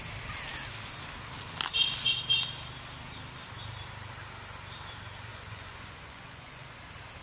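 Steady outdoor shore ambience, a low rumble of gentle waves and wind on a pebble beach. About one and a half seconds in there is a brief run of high, quick repeated notes with a few clicks.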